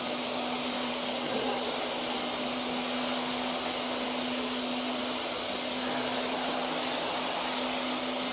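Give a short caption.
Steady machine noise from a CNC drilling and milling machine for aluminium profiles.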